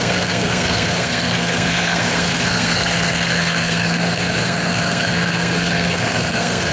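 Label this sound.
lathe sanding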